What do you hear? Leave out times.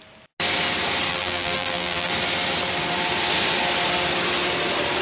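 John Deere tractor's diesel engine running as it pulls a grain cart across the field, with a steady hum and rumble.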